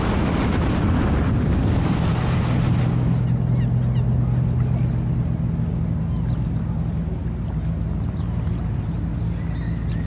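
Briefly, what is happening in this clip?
Small waves washing up on a pebble beach.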